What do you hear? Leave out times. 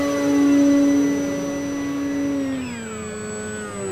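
Electric brushless motor and propeller of an FMS PA-18 Super Cub 1700mm RC airplane whining in flight.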